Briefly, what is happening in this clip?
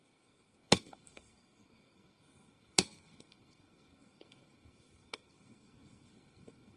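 A hatchet chopping dry dead branches on a wooden chopping block.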